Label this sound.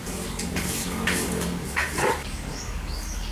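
birds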